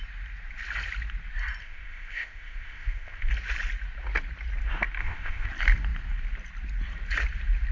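A hooked snook thrashing at the surface beside a kayak, throwing a series of irregular splashes about a second apart, over water lapping and a steady low rumble.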